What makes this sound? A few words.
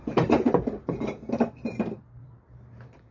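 clinking objects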